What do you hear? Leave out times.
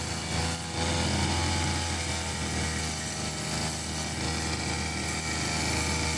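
Old backpack brush cutter's two-stroke engine running steadily under load as its trimmer head cuts long grass.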